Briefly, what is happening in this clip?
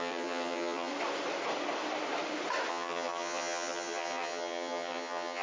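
485-series electric multiple unit 'Yū' pulling out of a station past the platform, its wheels clattering over rail joints and points.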